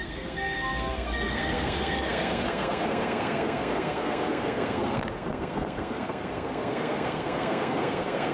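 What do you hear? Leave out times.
Container freight train running through a station without stopping.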